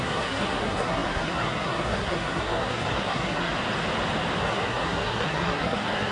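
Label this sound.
ambient noise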